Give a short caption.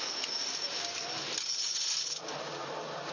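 Steady running noise of workshop machinery with a thin high whine held throughout and a few scattered metallic clicks.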